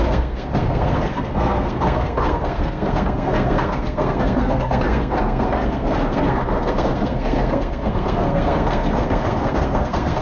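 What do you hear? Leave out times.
Large four-wheeled metal communal bin rolled over cracked, uneven paving, its castors and steel body rattling and clattering without a break. A refuse truck's diesel engine runs low underneath.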